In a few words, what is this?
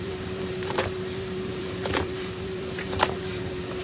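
binder pages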